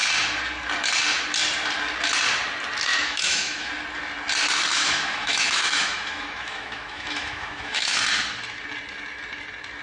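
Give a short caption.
Many small plastic balls rolling and clattering through a plastic marble run's tubes, spinning around its funnels and dropping into the catch cup.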